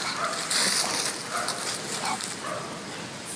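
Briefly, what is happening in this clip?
Brussels Griffon dog sniffing and scrabbling at a rock crevice while hunting a chipmunk: faint, irregular snuffles and scrapes with a few short dog sounds.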